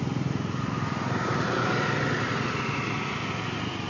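A motor vehicle's engine running, a dense low pulsing rumble with a faint whine that rises in pitch about halfway through.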